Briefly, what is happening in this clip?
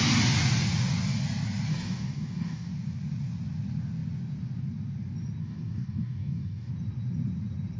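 Boeing 747's four jet engines at takeoff thrust as the jet rolls past and lifts off.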